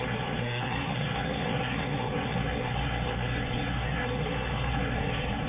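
A steady, unchanging low hum with a buzz in it, like an idling motor or electrical equipment.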